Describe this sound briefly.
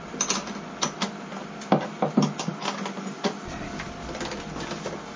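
Scattered clicks, taps and knocks of battery cables and terminals being handled and fitted in a wooden battery box.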